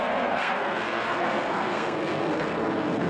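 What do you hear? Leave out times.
Eurofighter Typhoon's twin EJ200 turbofan engines heard as a loud, steady jet roar while the fighter manoeuvres overhead, the sound wavering and swishing as the jet turns.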